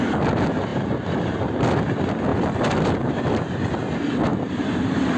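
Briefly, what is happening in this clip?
PKP ET22 electric locomotive hauling a train of open coal wagons approaches and passes at speed.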